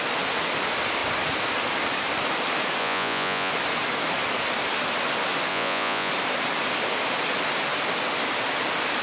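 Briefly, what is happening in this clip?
Steady outdoor rushing noise with no clear pitch.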